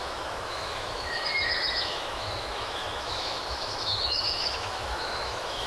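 Outdoor ambience: a steady background hum and hiss with small birds chirping briefly, about a second in and again about three and a half seconds in.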